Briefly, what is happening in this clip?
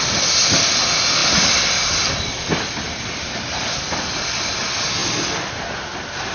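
Steam locomotive hissing loudly as it moves off along the track.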